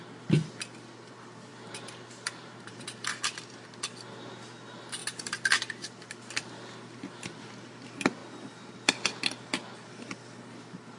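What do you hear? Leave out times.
Irregular metallic clicks and clinks of 9mm cartridges being handled and pressed one by one into a Springfield XD pistol magazine, with a few sharper clacks among them.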